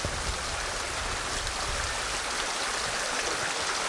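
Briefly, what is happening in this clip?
Running water of a stream, a steady rush with a deep rumble underneath.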